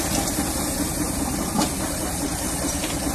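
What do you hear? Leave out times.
Small 2 ft gauge Kerr Stuart steam locomotive of 1917, standing or moving slowly at the platform with a steady steam hiss and the occasional metallic clank.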